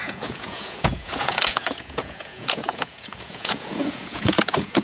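Handling noise on a phone's microphone: a scatter of sharp knocks and clicks, bunched about one and a half seconds in and again near the end, over faint rustling.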